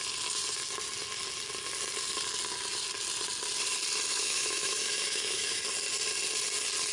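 Beef cubes sizzling as they sear in hot olive oil in a stainless steel pressure cooker pot, browning the first batch of stew meat. The sizzle grows louder about three and a half seconds in as more cubes go into the oil.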